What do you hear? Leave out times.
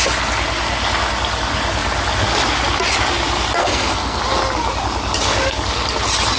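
Duck meat and potatoes sizzling in thick spice paste in a metal wok, stirred with a metal spatula that scrapes and clicks against the pan several times.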